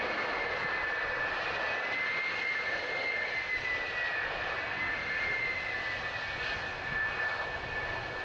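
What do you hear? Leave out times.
Twin J79 turbojet engines of an F-4EJ Kai Phantom II running at taxi power as the jet rolls past.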